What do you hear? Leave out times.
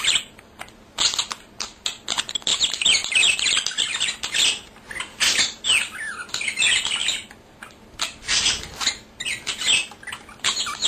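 Pet budgerigars warbling and chattering.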